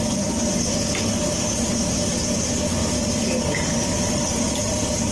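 Water running steadily, with a few faint light clicks.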